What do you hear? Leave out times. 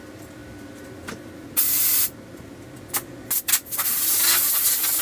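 Compressed air hissing from a handheld air gun on a compressor hose: a short burst, a few quick puffs.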